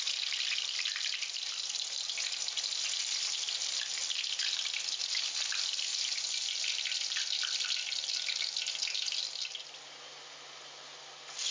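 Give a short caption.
Cornstarch-coated whole snapper sizzling steadily as it shallow-fries in hot oil in a wok, a dense crackle.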